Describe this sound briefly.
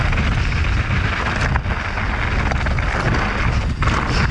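Mountain bike rolling fast down a dirt trail with wind buffeting the microphone: a steady low rush, with a few sharp clicks and rattles from the bike.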